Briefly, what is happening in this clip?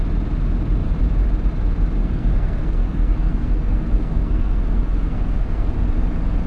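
Steady low rumble of road and engine noise inside the cabin of a 2010 Chevrolet Captiva 2.0 VCDi diesel while it cruises.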